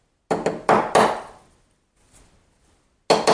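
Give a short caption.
Small hammer gently tapping the extractor-claw retaining pin into a CZ 75 Kadet pistol slide.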